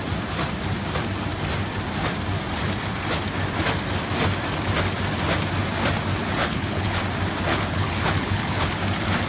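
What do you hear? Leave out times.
RZFD-450 roll-fed kraft paper bag machine running at about 110 bags a minute.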